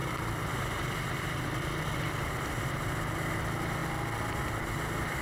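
Motorcycle engine running steadily at low speed in traffic, a constant low hum mixed with road and wind noise.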